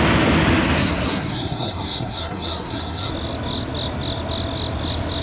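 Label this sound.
freight train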